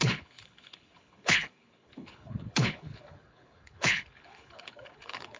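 Four sharp whacks, evenly spaced about a second and a quarter apart.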